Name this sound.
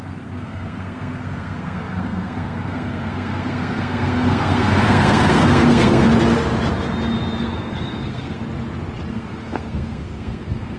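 lorry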